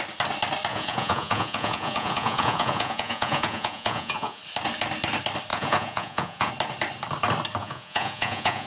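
A slotted metal spatula scraping and clicking rapidly against a metal pan as minced chicken is stirred, over a steady sizzle. The sound breaks off for a moment near the end.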